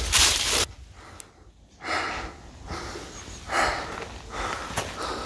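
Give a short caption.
Footsteps crunching through dry fallen leaves, with breathing.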